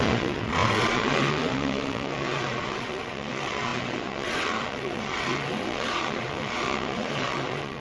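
Monster truck engine revving loudly, then dropping off sharply near the end.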